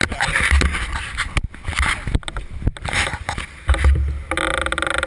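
Road bicycles stopping at a corner, heard from a handlebar-mounted camera: scattered sharp clicks and knocks, then about a second of rapid, even ticking near the end.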